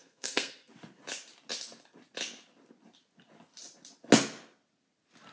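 Short, uneven scraping strokes of a small blade slitting the packing tape on a cardboard box. About four seconds in there is one loud, sharp sound.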